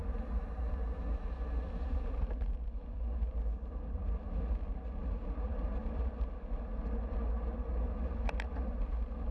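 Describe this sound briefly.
Wind rushing over the microphone of an action camera on a racing bicycle at speed, a steady heavy rumble with tyre and road noise. A few sharp clicks come through now and then.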